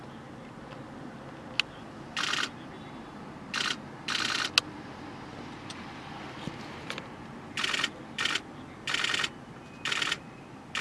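A single-lens reflex camera's shutter firing in short rapid bursts, about eight of them, each lasting a fraction of a second, with a couple of single sharp clicks in between. A steady low rumble runs underneath.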